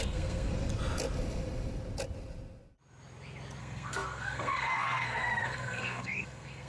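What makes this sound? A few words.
rooster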